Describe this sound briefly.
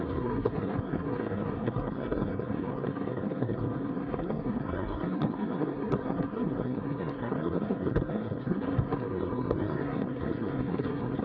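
Steady rushing wind and road noise on the microphone of a camera moving along with a road cycling group ride, with a faint steady whine mixed in.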